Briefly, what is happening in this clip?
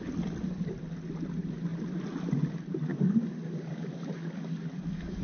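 Wind buffeting the microphone, gusting and easing, with small waves washing against the rocks at the water's edge and a few short louder splashes or knocks.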